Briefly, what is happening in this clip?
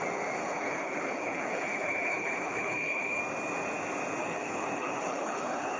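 Boeing 747-400's Rolls-Royce RB211 turbofans during engine start, a whine rising slowly and steadily in pitch over a steady jet roar.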